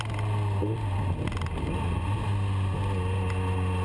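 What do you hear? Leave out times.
Motorcycle engine recorded onboard while riding.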